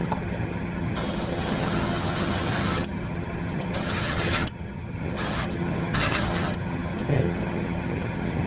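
Airbrush spraying paint in four bursts of hiss: the first about two seconds long, the rest shorter, under a steady low background hum.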